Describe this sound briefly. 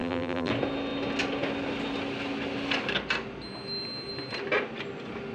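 Canon imageRUNNER 3235i photocopier running a double-sided print job: a steady mechanical hum with repeated clicks of paper feeding through.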